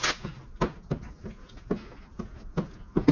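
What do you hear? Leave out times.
A hand squeegee stroking across wet paint protection film on a car hood: a string of short, irregular scrapes and taps.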